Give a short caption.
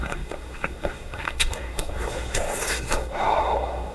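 Close-up mouth sounds of chewing a mouthful of hot seafood stew, with many small wet clicks and smacks.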